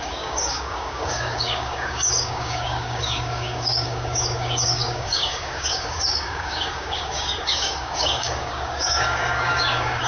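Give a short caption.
Small birds chirping in short, repeated calls, faint, over a low hum that comes and goes.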